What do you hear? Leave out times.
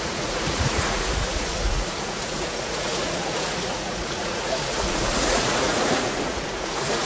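Small sea waves breaking and washing up a pebble beach.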